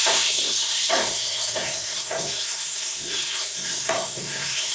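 Chopped onions and tomatoes sizzling in oil in a stainless steel kadai, with a steady hiss. A wooden spatula stirs and scrapes them against the pan in irregular strokes.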